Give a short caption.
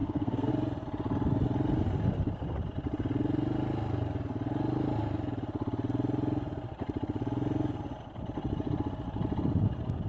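A Royal Enfield Himalayan's 411 cc single-cylinder engine running on the move, its note rising and falling with the throttle.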